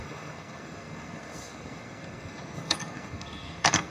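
Toy train models being handled on a wooden shelf: a few sharp clicks and knocks in pairs, two near the start, two about three seconds in, and the loudest two near the end as a hand grips the grey locomotive model.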